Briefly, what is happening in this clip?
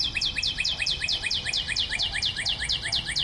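Birdsong.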